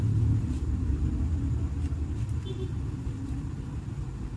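Steady low rumble with a few brief, sharp snips of scissors cutting hair.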